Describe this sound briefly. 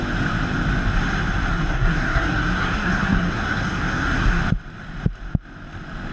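Off-road motorcycle engine running under throttle, with a steady rush of wind over a helmet-mounted camera; the engine pitch rises and falls with the throttle.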